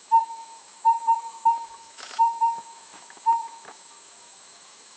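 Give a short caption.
Collared owlet calling: short, mellow whistled hoots on one pitch, in small groups of two to four notes repeated again and again. A steady high insect hiss runs underneath.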